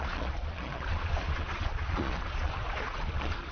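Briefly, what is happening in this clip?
Wind buffeting the microphone with a steady low rumble, over the irregular splash and rush of choppy water against the hull of a Grumman 17 aluminium canoe under sail.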